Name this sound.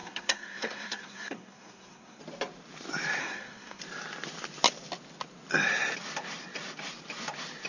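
stove fuel pump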